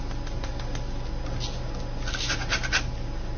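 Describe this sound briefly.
Fingers scraping and brushing crushed match-head powder across a sheet of paper: scratchy paper rustling in several swells.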